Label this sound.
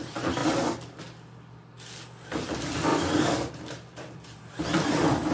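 RC truck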